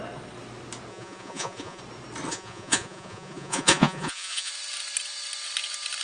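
Small clicks and taps of a screwdriver and metal screws being handled and turned while a carbon fiber monitor mount is fastened to a transmitter. About four seconds in, the sound thins out and turns to a dense run of rapid fine ticking.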